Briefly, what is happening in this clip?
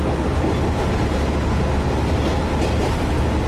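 Diesel railcar running, heard from inside the passenger car: a steady low engine drone over wheel and rail noise.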